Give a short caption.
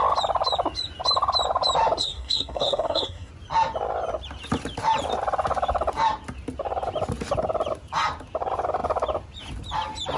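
Newly hatched ducklings peeping in quick runs of short, high calls.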